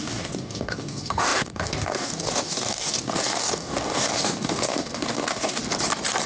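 Clear plastic shrink-wrap crinkling and tearing as it is stripped off a trading-card box, with a steady crackle of small clicks, then the cardboard box being handled and its flap opened near the end.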